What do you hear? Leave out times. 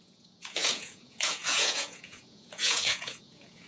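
Packaging crinkling and rustling in short, irregular bursts as a cigar five-pack is opened by hand.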